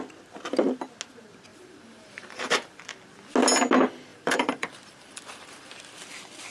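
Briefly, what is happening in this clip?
Hand tools and small steel parts clinking and knocking against a moped's metal clutch drum and the workbench: scattered metallic taps and clatters.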